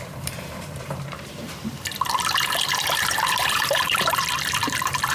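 Thick puréed vegetable stock pouring and splashing into a stainless steel pot, starting about one and a half seconds in.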